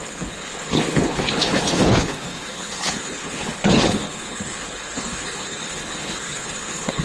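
Scattered knocks and rustling from objects being handled, with two louder thuds about one and a half and three and a half seconds in.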